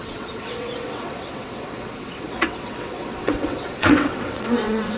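Honeybees buzzing around an opened Langstroth hive, with a few sharp knocks, the loudest about four seconds in.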